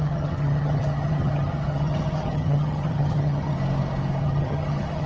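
A cruising boat's engine running steadily underway: a low, even drone.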